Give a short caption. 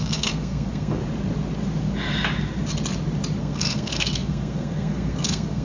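Scissors snipping through felt: a few short, sharp cuts at irregular intervals.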